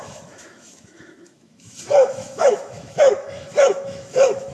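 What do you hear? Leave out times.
Hunting dog barking in bouts of several quick barks with short pauses between, baying at a wounded wild boar that it holds in the undergrowth.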